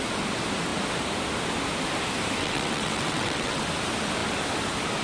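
Steady rush of flowing water from the cave's underground stream, an even hiss with no breaks.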